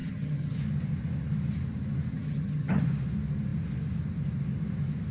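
Steady low rumble and hum of room noise, with a faint click about two and a half seconds in.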